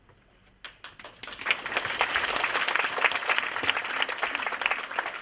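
Audience applause: a few scattered claps about half a second in, then the crowd breaks into full, dense clapping that begins to thin near the end.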